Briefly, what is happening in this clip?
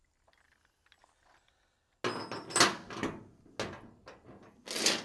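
A 5/16-inch grade 70 steel chain rattling and clinking as it is pulled through and hooked up, with irregular metal clanks against the trailer and a ratchet binder.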